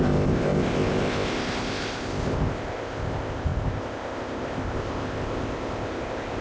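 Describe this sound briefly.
Rough sea surf breaking and washing over a breakwater of concrete tetrapods, rising and falling as the waves come in, with wind buffeting the microphone.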